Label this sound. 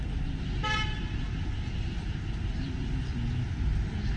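traffic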